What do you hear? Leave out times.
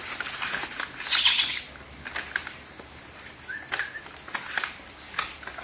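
Blue-streaked lory rustling and crinkling the paper bag it is playing inside, with several louder scuffles.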